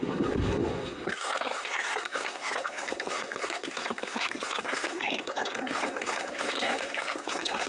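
Fast, irregular clatter of stone knocking on stone, a plant being pounded into powder to use as fish poison.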